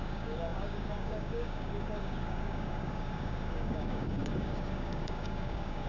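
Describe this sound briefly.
Steady low hum of idling vehicles.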